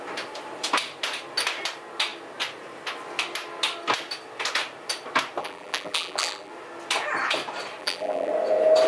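Air hockey game: sharp plastic clacks of the mallets striking the puck and the puck hitting the table rails, irregular, two or three a second. A steady tone comes in near the end and is the loudest sound.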